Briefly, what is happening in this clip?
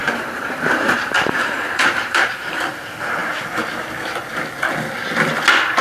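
Skateboard on rough concrete: wheels rolling under a steady hiss, with repeated tail pops and clacks of the deck as flip tricks are tried and landed.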